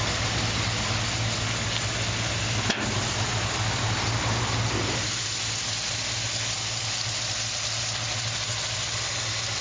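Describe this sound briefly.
The 450-horsepower V8 of a restored 1971 Chevrolet C-10 pickup idling steadily.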